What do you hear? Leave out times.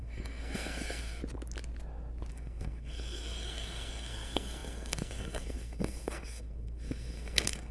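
Air being sucked out of a zipper plastic bag through a drinking straw: breathy sucking hiss in several draws, with the plastic bag crinkling.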